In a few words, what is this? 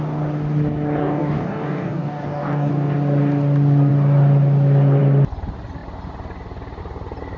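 aircraft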